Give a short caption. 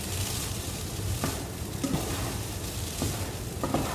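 Rice frying in olive oil in a pan, sizzling with a steady hiss, while a spatula stirs it, scraping and tapping against the pan now and then.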